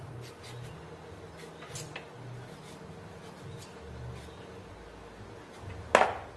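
Potatoes being peeled with a kitchen knife: faint scraping and small clicks over a low background rumble, with one sharp knock about five and a half seconds in.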